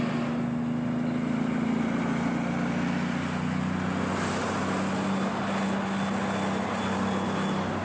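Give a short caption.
Heavy diesel truck-and-trailer units climbing a steep grade, their engines giving a loud, steady drone whose pitch shifts a few times.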